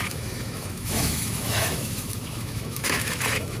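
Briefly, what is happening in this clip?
Aluminium foil crinkling in short, irregular crackles as foil-wrapped bananas are picked up off a kettle grill with metal tongs.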